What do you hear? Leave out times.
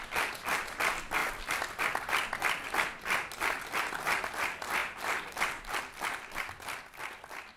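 Audience applauding.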